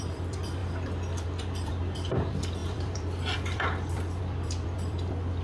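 Two sharp clinks of tableware at the table, about a second and a half apart, over a steady low hum.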